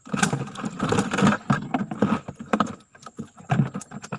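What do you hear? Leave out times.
A wire-mesh fish trap being handled over a small boat while fish are emptied from it into a plastic jerrycan: irregular bursts of rattling and sharp knocks, several times over.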